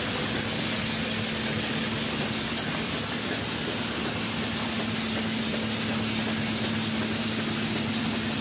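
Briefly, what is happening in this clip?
Atta chakki flour mill running steadily while grinding wheat: a loud, constant machine noise with a steady low hum underneath.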